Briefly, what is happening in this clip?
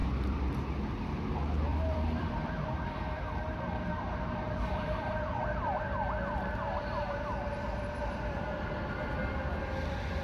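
Street traffic and vehicle rumble.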